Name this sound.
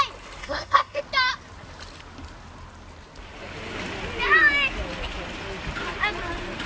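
creek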